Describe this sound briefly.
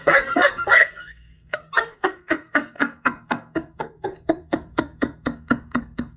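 A woman laughing heartily.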